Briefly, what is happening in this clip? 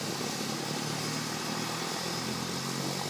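Pilatus PC-6 Porter turboprop running after start-up: a high turbine whine.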